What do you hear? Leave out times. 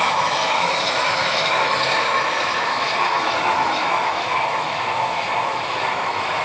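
HO-scale model freight train running along the layout's track, a steady running noise as the lumber cars roll past.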